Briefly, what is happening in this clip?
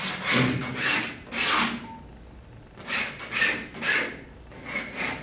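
Palette knife scraping oil paint across a stretched canvas: several runs of quick, short scraping strokes with pauses between.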